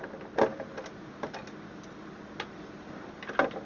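A few scattered clicks and taps of a small screwdriver working the screws out of the plastic case of a Casio JR-110 calculator, the two loudest about half a second in and near the end.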